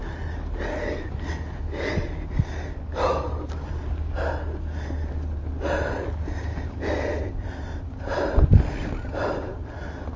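A mountain biker's heavy, quick breathing from the effort of pedalling uphill, about one to two breaths a second, over a low steady rumble.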